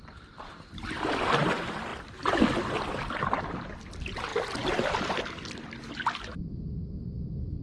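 Kayak paddle splashing through water in three strokes about a second and a half apart. About two-thirds of the way in it cuts off abruptly to a steady low hum with a faint high whine.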